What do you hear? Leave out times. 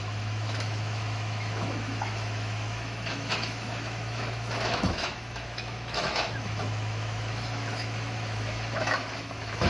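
Excavator engine running with a steady low drone while its bucket scrapes and pushes broken brick and concrete rubble, with irregular knocks and clatter of masonry throughout.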